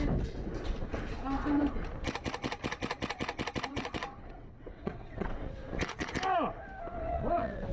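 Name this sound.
airsoft rifle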